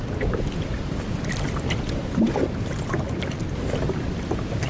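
Steady wind and water noise around a jet ski at sea, with scattered light ticks and one short thump about two and a half seconds in.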